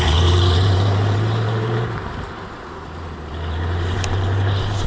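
Cadillac CT5-V Blackwing's supercharged 6.2-litre V8 pulling away under light throttle, with a deep, loud exhaust note. The note sags about halfway through, then builds again as the car drives off.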